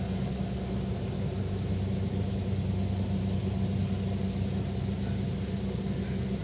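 Rice combine harvester's diesel engine running at a steady pace, an even low drone.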